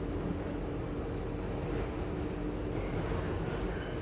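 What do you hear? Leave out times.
Inside an R142A subway car in motion: steady rumble of steel wheels on the rails with the hum of the traction motors.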